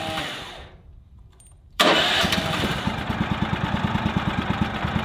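Sawmill's small gasoline engine being started: a first go fades out about half a second in, then the engine fires again about two seconds in and settles into steady running with an even pulse.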